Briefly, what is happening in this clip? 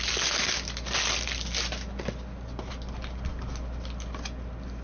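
Trading card pack wrappers being torn open and crinkled.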